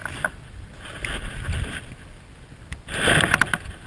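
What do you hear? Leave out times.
Dry grass and brambles crackling and swishing against the camera and clothing as a hunter pushes through thick brush.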